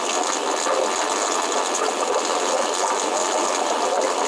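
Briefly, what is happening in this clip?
Steady whirring machine noise mixed with running water, with small irregular ticks, like a small water pump running.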